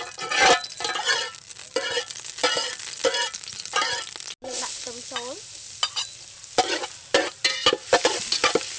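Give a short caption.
Minced garlic frying in oil in a stainless steel pot, sizzling, as a metal spatula and ladle scrape and clink against the pot in quick irregular strokes.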